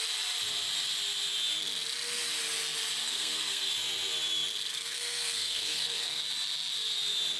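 Angle grinder with a fibre sanding disc grinding down a rubber recoil pad on a gun stock: a steady, loud grinding hiss over the motor's whine, which sags and recovers slightly in pitch as the disc is pressed into the rubber.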